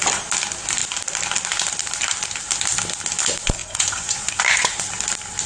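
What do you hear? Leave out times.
A tempering of peanuts, lentils, curry leaves, green chillies, cumin and mustard seeds sizzling in hot oil in a kadai, with scattered crackles.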